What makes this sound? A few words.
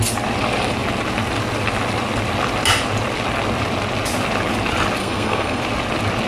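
cooking pot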